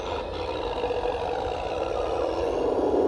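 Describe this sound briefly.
A CROSS RC KrAZ-260 radio-controlled scale truck's motor and drivetrain whirring steadily as it drives through muddy water.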